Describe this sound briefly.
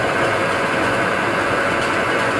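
Small metal-turning lathe running steadily with its chuck spinning, a constant mechanical whine and rumble.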